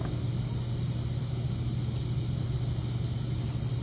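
A steady low hum over faint background noise, with one faint tick near the end.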